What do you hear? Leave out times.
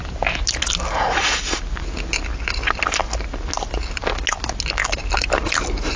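Close-miked chewing of a crumbly rice cake with a cream filling: a dense run of irregular wet mouth clicks and soft crunches.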